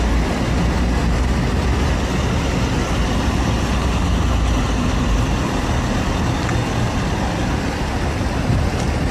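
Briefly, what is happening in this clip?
Chevrolet Silverado Z71 pickup truck's engine idling steadily.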